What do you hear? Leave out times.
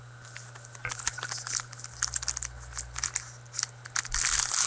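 Foil trading-card pack wrapper being torn open and crinkled by hand.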